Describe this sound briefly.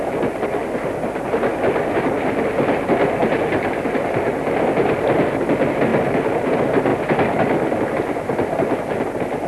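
Train on the move.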